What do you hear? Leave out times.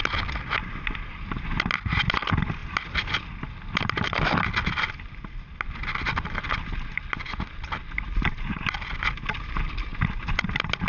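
Mountain bike clattering down a rough dirt-and-stone trail at speed: tyres crunching over loose ground and the frame and parts rattling, a dense run of irregular knocks over a continuous rushing noise.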